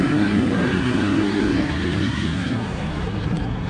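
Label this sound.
dirt bike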